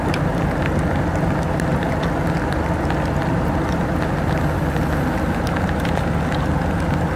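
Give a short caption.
Rain falling, with scattered sharp raindrop ticks close by, over a low, steady mechanical hum.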